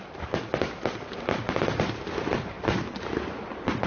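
Fireworks going off: rapid, irregular sharp pops and bangs, several a second, bunching into a dense crackle about two seconds in, from gold crackling shells bursting.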